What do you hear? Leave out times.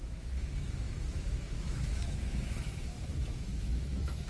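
A car's engine and tyre noise heard from inside the cabin while it drives slowly through traffic on a wet road: a steady low rumble.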